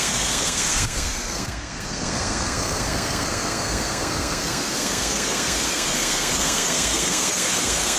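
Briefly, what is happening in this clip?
Steady rushing of a small waterfall and stream cascading over rock ledges. It drops away briefly a few times.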